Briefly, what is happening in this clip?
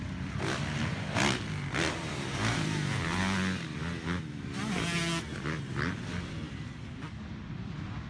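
Dirt bike engines revving and passing on a motocross track, one bike after another, the pitch rising and falling sharply with each throttle blip.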